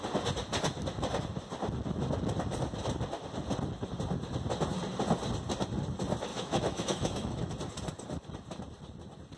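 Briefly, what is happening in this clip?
Wheels of the Pune–Indore Express coach clattering over the track at speed: a dense, irregular run of clicks and knocks over steady running noise, heard from the coach doorway.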